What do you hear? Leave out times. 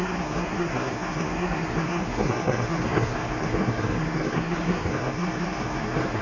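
Steady low hum of a container ship's machinery with a constant pitched drone. A few short rumbles of wind on the microphone.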